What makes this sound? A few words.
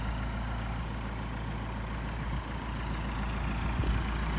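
diesel engine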